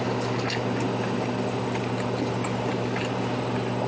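A person chewing food with their mouth closed: faint soft mouth clicks over a steady low electrical hum.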